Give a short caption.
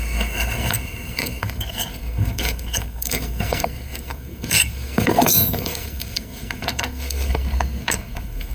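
Scattered clicks, ticks and light scrapes of a metal hand tool prying and pushing the plastic die and spacer of a manual curtain grommet press.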